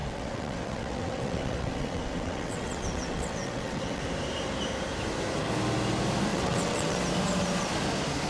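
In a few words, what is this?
freight train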